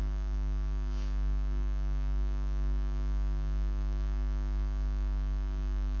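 Steady electrical mains hum, a low 50 Hz buzz with a stack of overtones above it, with a few faint clicks.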